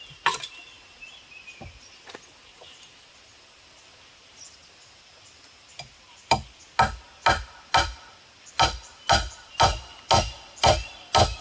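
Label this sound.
chopping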